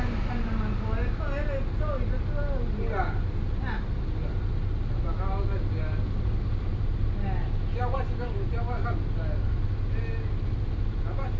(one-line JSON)
{"title": "Nanning Rd., 蘇澳鎮南安里 - In the bus station", "date": "2014-07-28 14:29:00", "description": "Next to the pier, In the bus station, Traffic Sound, Hot weather", "latitude": "24.58", "longitude": "121.87", "altitude": "6", "timezone": "Asia/Taipei"}